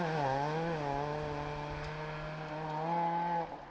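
Ford Fiesta rally car's engine running hard at high revs as the car drives away on a snowy gravel stage. Its pitch dips and wavers briefly about half a second in, then holds steady and rises slightly. Near the end the sound drops away suddenly, leaving a fainter hiss.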